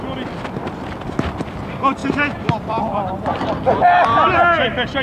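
Footballers shouting to each other on a training pitch, with the shouting loudest from about three and a half seconds in. Before that, in a quieter stretch, come a few sharp knocks of footballs being kicked.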